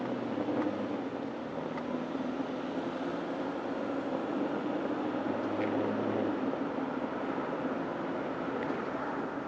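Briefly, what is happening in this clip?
Car driving along a city street, heard from inside the cabin: steady engine and tyre noise.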